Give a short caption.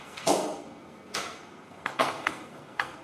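A handful of light knocks and clicks, about seven in all.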